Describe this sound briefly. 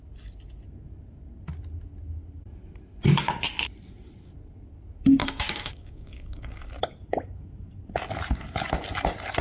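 Kitchen food-prep handling sounds: scattered knocks, scrapes and clatter of food and containers on a countertop, coming in irregular clusters.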